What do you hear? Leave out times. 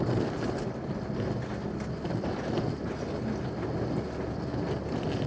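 Mitsubishi Lancer Evolution VI rally car heard from inside the cabin at speed on a gravel stage: its turbocharged four-cylinder engine running under load over steady road and gravel noise.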